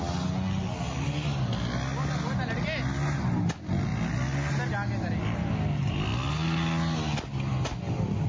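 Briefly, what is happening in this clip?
Small motorcycle engines running and being revved, the pitch rising and falling again and again.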